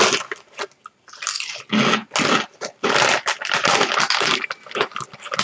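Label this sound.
chip bag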